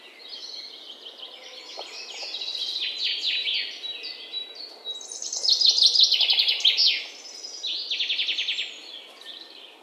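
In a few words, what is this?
songbird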